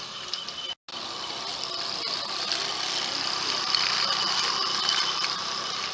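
Small live-steam garden-railway locomotive running along its track: a steady hiss of steam with running noise from the wheels and motion, getting louder for a few seconds as it passes close by.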